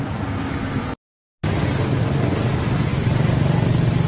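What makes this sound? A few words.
background noise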